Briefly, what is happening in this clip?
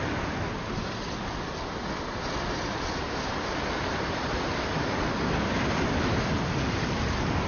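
Ocean surf breaking and washing over jetty rocks, a steady rushing wash with a low rumble of wind on the microphone.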